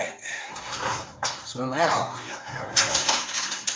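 A man's voice making sounds without clear words, with a burst of handling clatter about three seconds in.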